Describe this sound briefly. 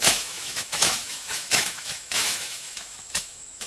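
A steady high-pitched insect drone, with many irregular sharp snaps and knocks of people moving through and cutting rainforest undergrowth.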